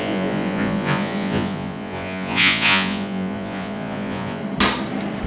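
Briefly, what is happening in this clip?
A few sharp knocks against a quiet small-room background.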